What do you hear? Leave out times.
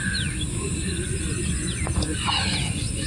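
Open-field ambience: a few short, scattered bird chirps over a low wind rumble on the microphone and a steady high insect hum.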